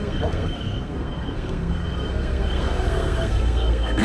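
Street background noise: a motor vehicle's low engine rumble that grows louder toward the end, under faint chatter of passers-by, with a thin steady high tone throughout.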